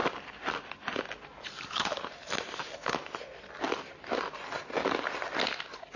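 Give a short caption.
Thin lotus root slices being bitten and chewed close to the microphone.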